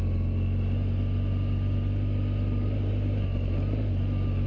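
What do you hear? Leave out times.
Off-road vehicle engine running steadily as it travels along a dirt track, picked up by a camera mounted on the vehicle, with a heavy low rumble and a wavering engine whine above it.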